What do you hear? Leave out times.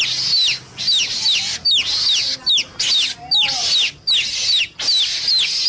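Mongoose lure call.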